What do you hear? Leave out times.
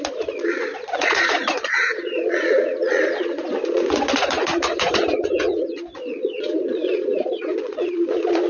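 A flock of domestic pigeons cooing almost without pause in overlapping low, pulsing calls. Several short, loud bursts of noise are heard.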